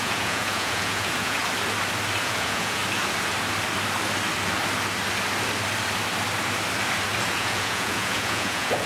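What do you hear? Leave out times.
Steady rush of running, splashing water, with a couple of faint clicks.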